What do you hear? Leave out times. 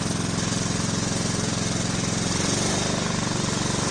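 Kohler Command CH16S engine in a Cub Cadet 2166 garden tractor running steadily, warming up after a cold start.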